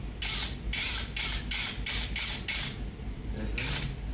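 Cordless drill working against a wall, giving a run of short rasping bursts about four a second, with a brief pause before it starts again near the end.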